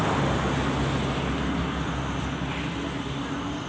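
Coconut milk pouring from a carton into a basin of dry bait mix, over a steady low hum.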